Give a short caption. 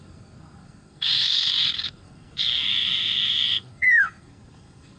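Common iora (sirtu) calling.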